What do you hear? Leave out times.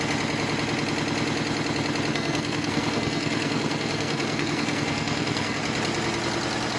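Devson 25-ton H-frame high-speed power press running continuously while stamping terminal lugs from strip: a rapid, steady clatter of press strokes over the steady hum of the machine's drive.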